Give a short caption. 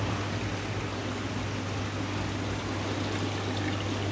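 Water running from inflow pipes into fish tanks, a steady splashing trickle, over a steady low hum.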